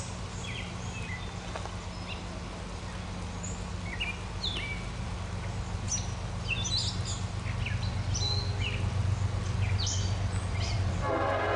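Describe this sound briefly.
Approaching CSX diesel freight locomotive: a low, steady engine drone that slowly grows louder, with birds chirping.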